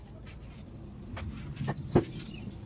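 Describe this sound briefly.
Scattered knocks and clatter of wooden boards being handled.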